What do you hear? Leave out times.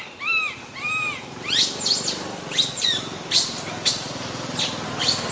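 Baby macaque crying.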